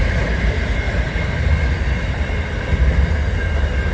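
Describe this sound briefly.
Container wagons of a long freight train rolling past at close range: a steady low rumble of steel wheels on rail, with a steady high-pitched whine held over it and a few faint clicks.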